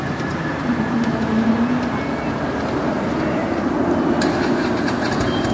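Distant Airbus A321neo jet engines rumbling steadily as the airliner rolls out and slows down the runway just after touchdown, with a hum that rises in pitch partway through.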